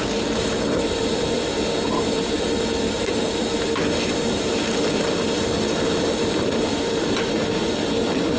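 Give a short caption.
Lift-TIG welding on thin steel body panel: a faint steady hiss and hum between short stitch welds, with a few light ticks.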